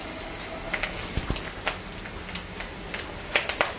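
Ginger paste frying in hot oil in a kadai over a low flame: a steady sizzle with scattered sharp pops and crackles.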